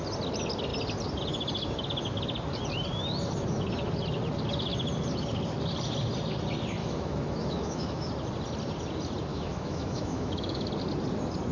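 Small birds chirping and trilling, many short calls and quick rising glides, over a steady low outdoor background rumble.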